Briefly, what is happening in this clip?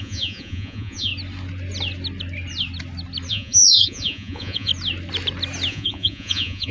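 Chicks peeping without pause.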